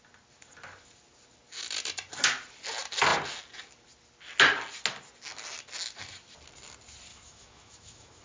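Handling noise from shooting sticks being assembled: foam insulation grips rubbing as they slide along the stakes, with several sharp knocks and scrapes, the loudest a little under four and a half seconds in, then quieter fiddling.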